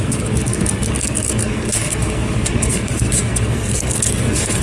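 Sheer glitter ribbon handled in the fingers, rustling faintly, with scattered small ticks and one sharper click about two seconds in.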